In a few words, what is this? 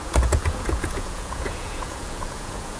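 keyboard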